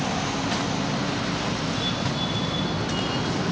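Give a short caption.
Steady street traffic noise from a busy road, with faint voices in the background and a few short high beeps.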